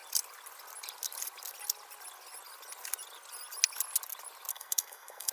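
Crisp snaps and squeaks of a fresh banana blossom's tough outer bracts being peeled back and broken off by hand: irregular sharp clicks several times a second, the loudest about three and a half seconds in.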